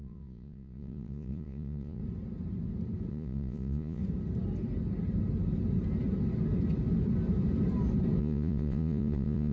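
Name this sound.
jet engine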